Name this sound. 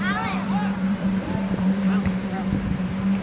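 voices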